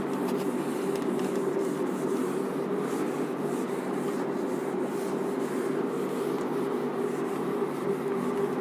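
A duster being rubbed over a whiteboard, wiping off marker writing with continuous scrubbing strokes.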